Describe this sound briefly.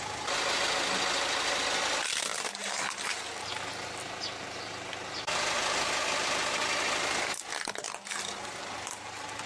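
Car engine idling as its tyre rolls slowly over small plastic toy trucks, with sharp cracks and crunches of the plastic breaking several times.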